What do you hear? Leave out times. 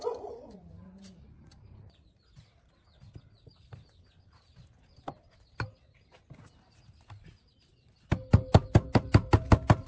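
Power impact driver running in bursts as it tightens the cylinder head bolts of a small four-stroke engine: rapid hammering blows over a steady motor whine, in two long runs and several shorter ones, with loose metal clicks between them.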